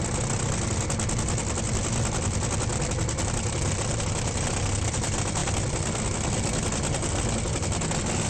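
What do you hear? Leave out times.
Top Fuel dragster's supercharged nitromethane V8 running loud and rough at idle.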